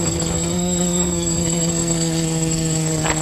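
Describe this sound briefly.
Electric motors and propellers of an OFM Seeker 450 quadcopter buzzing steadily in flight, heard from the camera mounted on the drone, with a thin steady high whine above the hum.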